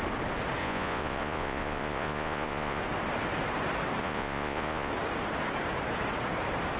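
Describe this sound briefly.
Ocean surf: low waves breaking and washing up a flat sandy beach, heard as a steady rushing hiss with no single crash standing out.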